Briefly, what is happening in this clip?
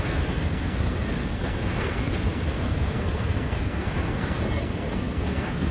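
Freight train of covered hopper cars rolling past, a steady loud rumble of steel wheels on the rails.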